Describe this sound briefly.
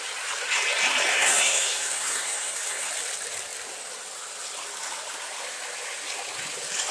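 O gauge model trains running on three-rail track.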